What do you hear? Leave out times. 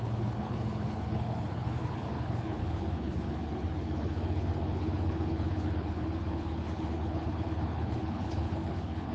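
Cummins L9 inline-six diesel engine and Allison transmission of a New Flyer Xcelsior XD40 transit bus, heard from inside the cabin while the bus drives.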